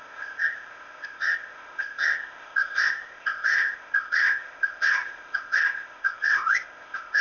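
Indian ringneck parakeet giving a steady series of short, soft whistled calls, about three every two seconds, ending with a rising whistle near the end.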